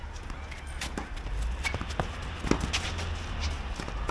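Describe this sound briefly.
Footsteps and scattered light knocks on a tennis court.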